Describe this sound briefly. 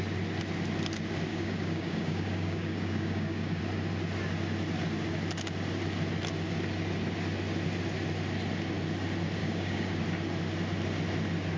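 Steady cabin noise inside a Boeing 747-400 on the ground with its engines at low thrust: an even low hum over a constant rushing drone, not yet rising into the takeoff roll.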